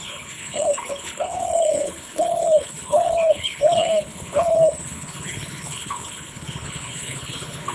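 A bird calling a run of about six evenly spaced notes at one pitch over some four seconds, with faint chirps of small birds. After the calls stop, a low steady hum remains.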